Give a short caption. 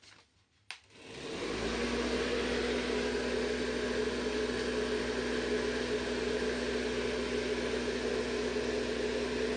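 Electric fan switched on with a click, quickly rising to a loud, steady motor hum with the rush of moving air.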